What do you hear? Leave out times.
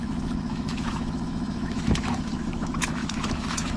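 Honda outboard motor running steadily at trolling speed.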